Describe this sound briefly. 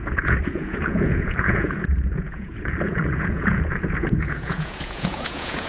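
Water splashing and sloshing around a surfboard as it is paddled through ocean swell, close to a board-mounted action camera, with wind buffeting the microphone.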